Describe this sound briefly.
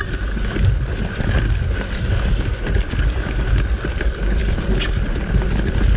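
Mountain bike rolling over a dirt singletrack: steady rumble of wind on the microphone and tyres on the trail, with frequent rattling clicks and knocks from the bike over bumps. A thin, steady high tone runs underneath.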